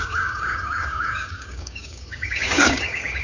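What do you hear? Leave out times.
Calls of night animals.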